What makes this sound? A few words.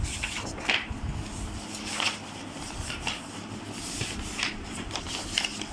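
paper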